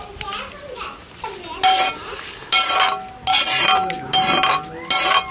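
A metal spoon scraping a tempering of mustard seeds, curry leaves and chillies out of an iron kadai: about five sharp scrapes and clinks from about one and a half seconds in, with the metal ringing between them.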